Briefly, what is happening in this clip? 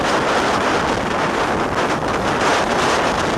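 Wind rushing over the microphone from the window of a steam-hauled train running at speed, with the train's running noise underneath.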